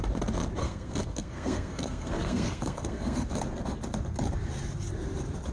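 Scissors snipping through tent canvas in a string of short, irregular cuts, with the cloth rustling as it is handled.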